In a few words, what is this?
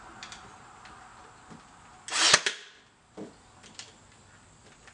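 nail gun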